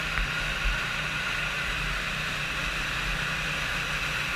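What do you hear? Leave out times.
Small 120cc four-stroke Arctic Cat youth snowmobile engine running steadily at low speed, heard from on board the sled.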